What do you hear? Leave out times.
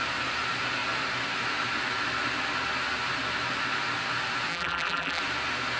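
Steady whirring machine hum with a constant high-pitched whine, unchanging throughout.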